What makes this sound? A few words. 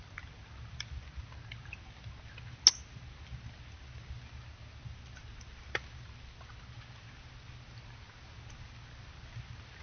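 cardinal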